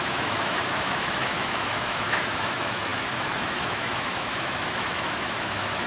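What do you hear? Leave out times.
Steady rain falling on garden foliage, palm fronds and a pond, heard as an even hiss.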